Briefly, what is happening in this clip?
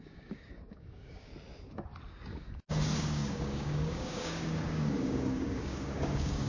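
Low wind rumble with scattered light knocks.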